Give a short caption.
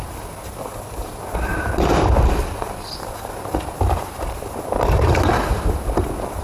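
Bodies landing on the mat in aikido throws and breakfalls.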